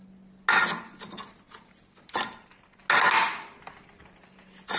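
Heavy steel die blocks, made from truck leaf spring, clanking against the steel die of a homemade spring hammer as they are set down and shifted by hand. Several sharp metal knocks come one by one, with a quick cluster of them about three seconds in.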